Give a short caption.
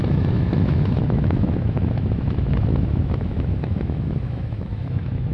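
Kawasaki ER-6n's 649 cc parallel-twin engine running while riding, its note rising and falling a little with the throttle, with wind rushing over the phone's microphone.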